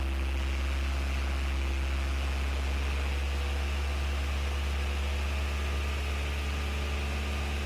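Honda D16Y8 SOHC VTEC four-cylinder engine, fitted with a freshly installed SpeedFactory Street Savage race cam, running steadily at a raised idle of about 2000–2500 RPM to break in and seat the new camshaft. The sound cuts off abruptly near the end.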